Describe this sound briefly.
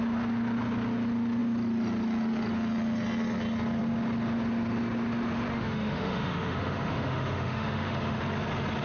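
Road traffic passing close by: motorcycles, cars, a truck and a bus driving past, with engine hum and tyre noise.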